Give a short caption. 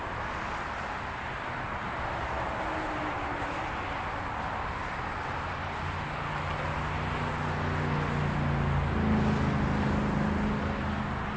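Steady tyre and engine noise of freeway traffic streaming past.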